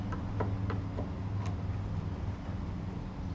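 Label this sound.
hand tool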